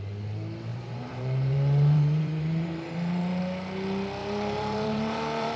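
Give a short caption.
Audi RS4 B9's 2.9-litre twin-turbo V6, Stage 2 tuned with Milltek downpipes with race cats and a full Milltek exhaust, on a chassis dyno.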